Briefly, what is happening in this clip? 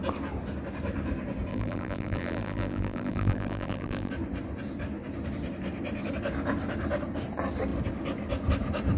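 Rottweiler panting close up, a steady run of quick, breathy pants.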